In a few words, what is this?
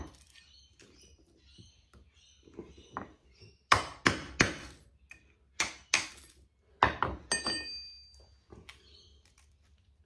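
hammer and chisel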